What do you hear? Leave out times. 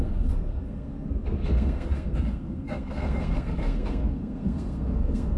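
Tram running along its line.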